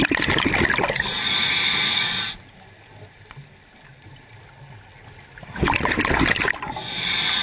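A diver breathing through a scuba regulator right at the microphone, twice: a crackling burst of exhaled bubbles, then a steady hiss of air drawn through the demand valve, with a quiet pause of about three seconds between the two breaths.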